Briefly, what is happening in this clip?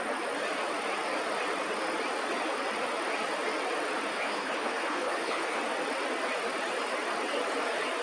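Steady rush of flowing river water, an even hiss with no breaks or changes, with a thin steady high tone above it.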